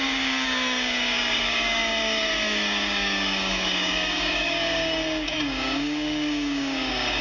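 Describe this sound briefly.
Motorcycle engine on a drag strip run.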